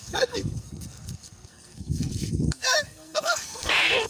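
Several short, honk-like cries that waver up and down in pitch, with a burst of low rumbling noise about two seconds in and a louder burst near the end.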